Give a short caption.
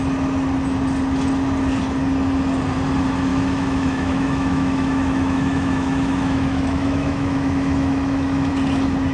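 Utility crane truck engines running steadily.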